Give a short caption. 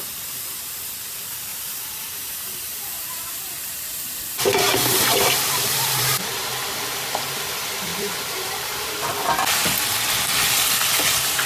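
Mutton pieces frying in hot oil in a pan, sizzling steadily, while a metal spoon scrapes and knocks against the pan as they are stirred.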